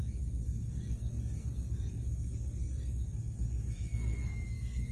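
Outdoor ambience: a steady low rumble under a faint high, even hiss, with a few faint short chirps and, about four seconds in, a thin whistle-like tone that holds for a second or so while falling slightly in pitch.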